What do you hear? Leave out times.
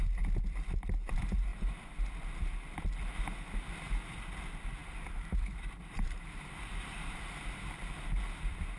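Wind buffeting a helmet-mounted camera's microphone during a fast mountain-bike descent, a heavy low rumble, with knocks and rattles as the bike jolts over the dirt trail.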